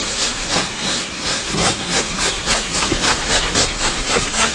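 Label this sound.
fishing reel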